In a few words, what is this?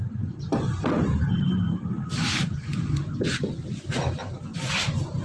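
hand tools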